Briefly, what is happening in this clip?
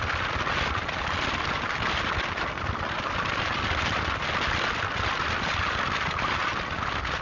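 A motorcycle being ridden: a steady rush of wind and road noise, with engine rumble underneath.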